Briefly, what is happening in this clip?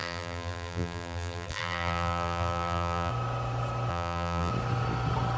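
Micron Air Jet Sieve running with a steady hum.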